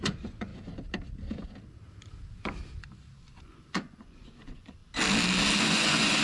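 Light clicks and knocks of parts being handled, then, near the end, a cordless electric ratchet whirring steadily for about two seconds as it runs down a 10 mm bolt.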